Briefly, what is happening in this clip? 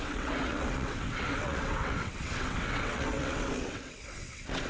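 Mountain bike ridden fast over dirt jump rollers, heard from a camera on the bike or rider: wind buffeting the microphone and knobby tyres rumbling on hardpacked dirt, with a buzz from the rear hub's freewheel while coasting that breaks off a few times, and a couple of sharp knocks from the bike over the bumps.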